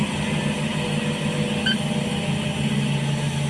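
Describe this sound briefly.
Large rotating steel drum and its drive running with a steady low hum that swells and eases a little.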